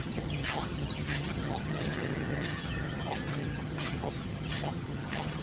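A rooster crowing faintly, one drawn-out call about one and a half seconds in, among short chirps of small birds.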